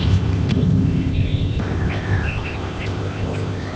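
Outdoor park ambience: a low steady rumble with several short bird chirps scattered through it.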